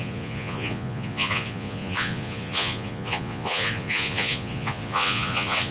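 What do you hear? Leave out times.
Sheets of newsprint rustling and crinkling as they are rubbed over an inked copper etching plate to wipe off excess ink, in a faint run of short, uneven rustles.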